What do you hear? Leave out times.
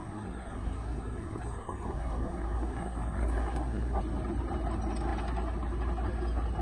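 Heavy earthmoving machinery running steadily, a continuous diesel engine rumble with a deep low end.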